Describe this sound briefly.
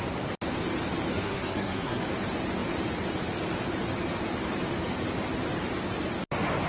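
Machinery of a needle-punching nonwoven line running: a steady, loud mechanical rumble and clatter from the cross-lapper and web conveyor.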